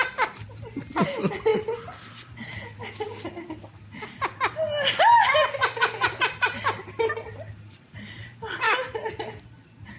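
Yellow-collared macaw mimicking human laughter in several short bouts, the longest and loudest about halfway through.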